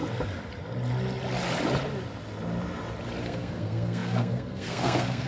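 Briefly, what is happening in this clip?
Jet ski engine running at speed across the water, a steady drone that wavers in pitch as the rider turns, with repeated rushes of noise over it.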